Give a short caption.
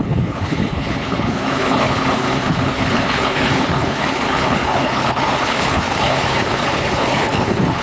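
Case IH Puma 230 CVX tractor's six-cylinder diesel engine running steadily under load while pulling a five-furrow reversible plough through the soil.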